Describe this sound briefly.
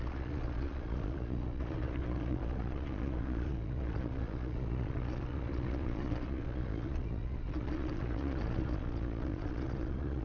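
Wind buffeting the microphone of a mountain biker's camera while the bike rolls fast down a dirt trail. A steady hum runs through the rumble and drops out briefly a couple of times.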